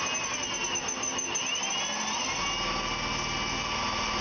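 Cordless drill running continuously, boring up through the fiberglass canopy roof through a mounting pad's bolt hole; its motor whine shifts slightly in pitch as it cuts.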